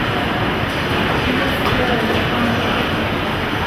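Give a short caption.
Steady background noise of a large indoor space with faint, indistinct voices of people talking.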